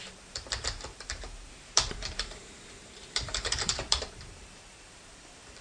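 Computer keyboard being typed on in short runs of faint keystrokes, stopping about four and a half seconds in.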